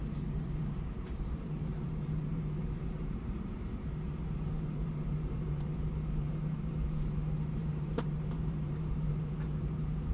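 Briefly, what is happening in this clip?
Airbus A319 cabin noise from a window seat: steady engine hum over a low rumble.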